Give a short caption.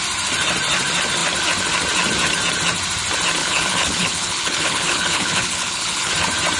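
SP168 sidewall sole stitching machine sewing a shoe's sole side seam: a fast, even clatter of needle strokes in runs broken by a few brief pauses.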